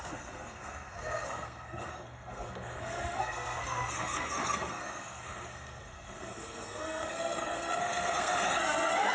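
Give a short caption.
Pro Boat Blackjack 29 radio-controlled catamaran running on a 6S battery: the whine of its brushless motor and propeller glides up and down in pitch with the throttle.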